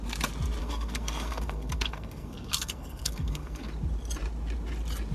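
Ridged potato chips crunching as they are bitten and chewed, with the chip bag crinkling as a hand reaches into it: a string of sharp, uneven crackles.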